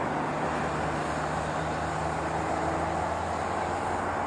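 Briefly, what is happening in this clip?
A helicopter's steady engine and rotor noise overhead, mixed with the LNER A4 Pacific steam locomotive Bittern and its train running at speed along the main line.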